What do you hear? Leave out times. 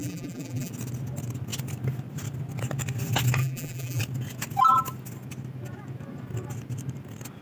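Scissors cutting cardboard.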